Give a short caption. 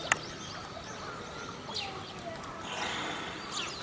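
Small birds chirping in a busy series of short, high, falling calls over faint background voices.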